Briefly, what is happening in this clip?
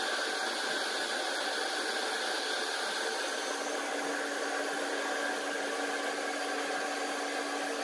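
Hot Tools Pro Artist 2000-watt ionic hair dryer running steadily: a continuous rush of air with a fan tone.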